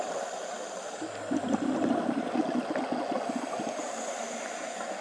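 Underwater ambience picked up by a camera in its housing: a steady hiss with fine crackle. A louder bubbling gurgle comes in about a second in and lasts about two seconds.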